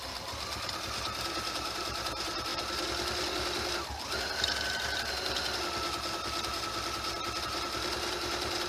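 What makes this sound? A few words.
sewing machine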